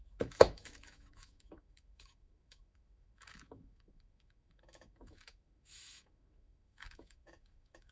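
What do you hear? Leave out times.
Scattered taps, clicks and paper rustles of hand stamping: a clear acrylic stamp block and plastic ink pad cases set down and handled on the table and paper sheets shifted, with a few sharper knocks spread through and quiet gaps between.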